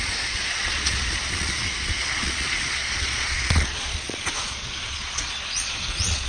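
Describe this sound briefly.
Outdoor rural ambience: wind rumbling on the microphone.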